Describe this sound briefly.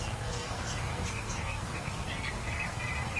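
Western bluebirds calling: short, high chirps that come in quick clusters several times. A steady low hum runs underneath.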